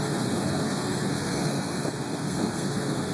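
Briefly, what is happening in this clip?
Boeing B-17 Flying Fortress's Wright Cyclone nine-cylinder radial engines idling steadily on the ground, a constant loud drone with propellers turning.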